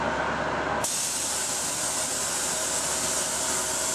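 HVLP spray gun, fed from an air compressor's tank, spraying urethane finish: a steady, loud air hiss that switches on about half a second in and holds, over a steady hum.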